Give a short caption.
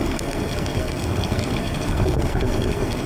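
Underwater sound heard through a camera mounted on a speargun: a steady hiss with irregular low rushes of moving water and a few scattered sharp clicks.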